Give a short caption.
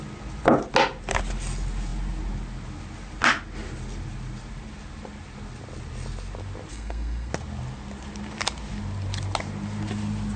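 A glass honey jar and its lid being handled.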